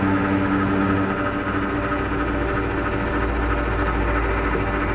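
Honda Transalp V-twin motorcycle engine running at a steady speed, with an even rush of noise over it.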